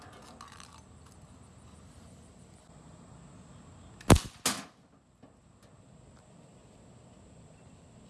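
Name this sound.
BB gun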